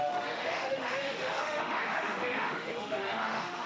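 Several people talking at once: overlapping conversation of a gathering of guests in a room, with no single voice standing out.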